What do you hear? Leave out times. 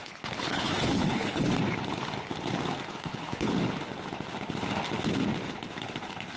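Ground-level firecracker battery going off.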